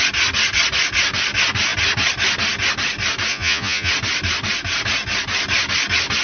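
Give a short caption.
Hand sanding of wood: sandpaper rubbed quickly back and forth in a dense, even run of strokes that starts abruptly.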